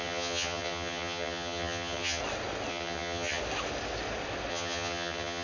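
Hand pruning shears snipping the branches of a young Guara almond tree: a few short, sharp cuts spaced a second or more apart, over a steady outdoor hiss.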